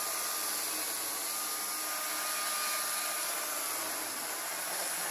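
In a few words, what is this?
chainsaw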